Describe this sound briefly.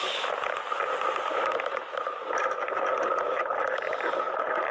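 Steady rush of tyre and road noise as a lorry's trailer and wheels pass close by, with a thin steady whine running through it.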